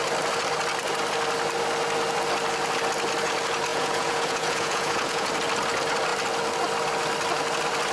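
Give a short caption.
Farm tractor's diesel engine running steadily as the tractor drives a rear-mounted Kobashi rotary implement, heard close up. It makes a constant drone with a steady whine that does not change.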